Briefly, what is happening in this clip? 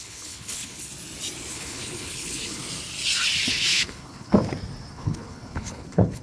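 Aerosol can of foaming cleaner hissing in long sprays over a transmission case.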